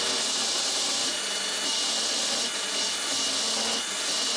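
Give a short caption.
Cordless drill running steadily with a bit held against the deadbolt strike opening in a security screen door frame, grinding off a sharp edge.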